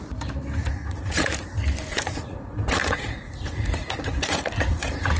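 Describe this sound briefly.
Handling noise of toys being moved over gritty dirt: scattered clicks and scrapes.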